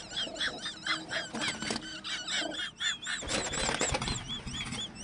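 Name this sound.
bird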